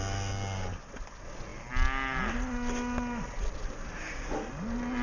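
Cattle mooing: three long moos, the first lower in pitch than the other two.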